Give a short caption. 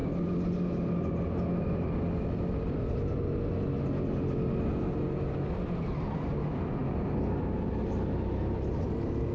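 Go-kart engine running continuously under load, its pitch rising and falling repeatedly as the kart speeds up and slows.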